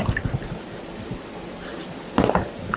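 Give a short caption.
Pot of water with yam pieces heating on the stove, coming up toward the boil: scattered pops and ticks at irregular intervals, a few of them sharp and loud.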